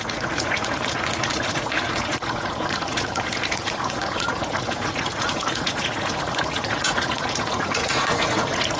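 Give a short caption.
Goat meat and tomato masala sizzling and bubbling steadily in a karahi as it is fried down until the tomatoes break into the gravy, over a faint steady hum.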